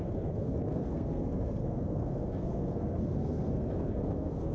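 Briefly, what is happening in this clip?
Honda Click scooter's single-cylinder four-stroke engine, big-bored with a 62 mm kit, running hard under load: a loud, steady roar with rumble and no clear change in pitch.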